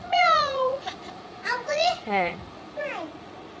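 People imitating a cat's meow: a long falling "meow" about a third of a second in, then shorter meow-like calls, and another falling "meow" right at the end.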